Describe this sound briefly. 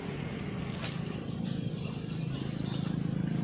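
Outdoor ambience: a steady low hum.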